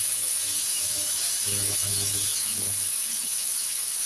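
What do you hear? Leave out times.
Bacon frying in a pan, a steady sizzle.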